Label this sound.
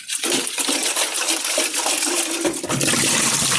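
sink water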